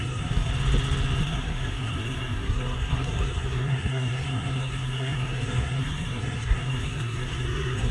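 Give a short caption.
Polaris Indy 500 LX wide-track snowmobile's two-stroke twin engine running steadily at low speed in low range while packing trail through deep fresh snow, with a few brief knocks along the way.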